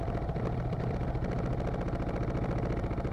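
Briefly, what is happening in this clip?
An ATV engine running steadily under load, close to the microphone, while its front plow blade scrapes snow and slush, with wind on the microphone.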